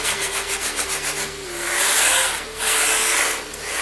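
Sandpaper rubbed back and forth along the edge of a thin laminate (sunmica) sheet glued to plywood, smoothing the freshly trimmed edge flush. Quick short strokes at first, then slower, longer strokes about one a second.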